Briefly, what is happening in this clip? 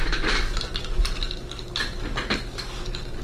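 A run of light, irregular clicks and taps, like typing or tapping on buttons.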